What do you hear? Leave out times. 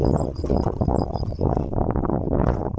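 Arrma Kraton 8S 1/5-scale RC monster truck driving over loose gravel, heard through a camera mounted on its body. Its tyres and the stones make a dense crunching, rattling rumble.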